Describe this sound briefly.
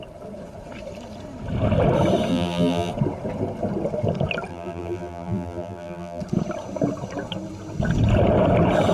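Scuba diver's exhaled bubbles from a regulator rushing past an underwater camera in three long bursts, one per breath, with quieter underwater noise between them.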